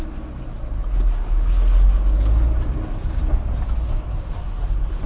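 Fiat Fiorino delivery van driving, heard from inside the cab: a steady low rumble of engine and road noise that dips just after the start and builds again as the van pulls through a turn.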